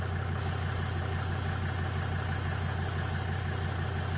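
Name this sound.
car engine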